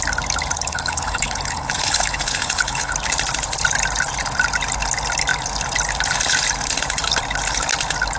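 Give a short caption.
Water trickling steadily from a small spout into a stone bird bath, with irregular splashing from a European robin and a blackbird bathing in it.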